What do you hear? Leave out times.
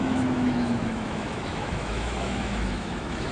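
Street traffic: a car driving past close by, its engine tone sinking slightly as it moves off, over steady road noise.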